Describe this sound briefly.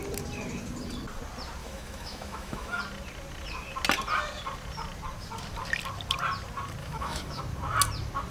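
Chickens clucking, with many short calls through the whole stretch and a few sharp clicks among them.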